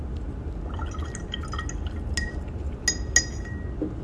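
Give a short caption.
A watercolour brush being rinsed in a glass jar of water: it clinks against the glass several times with short ringing tones.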